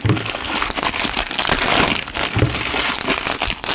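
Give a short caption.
Foil wrappers of Topps Chrome trading-card packs crinkling and crackling as the packs are torn open and handled, in dense, irregular crackles throughout.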